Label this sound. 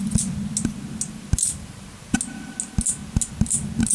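clicks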